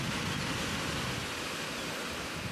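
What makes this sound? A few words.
wind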